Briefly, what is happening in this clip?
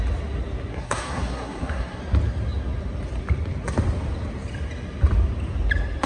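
Badminton rally.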